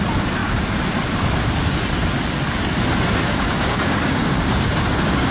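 Ocean surf washing in over and around low shoreline rocks: a steady rush of water that grows a little louder about halfway through.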